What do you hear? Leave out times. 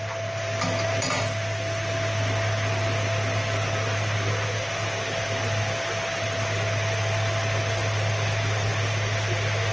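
A utensil knocking and clinking against a bowl several times as boiled greens are put into it.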